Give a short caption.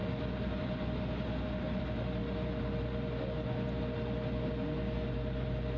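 Cabin noise inside an Embraer 175 taxiing on the ground, its GE CF34-8E turbofan engines running at low thrust: a steady low rumble with a steady two-note whine.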